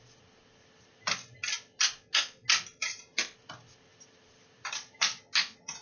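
A deck of reading cards being shuffled by hand: a run of crisp card slaps, about three a second. They stop for about a second, then three more follow.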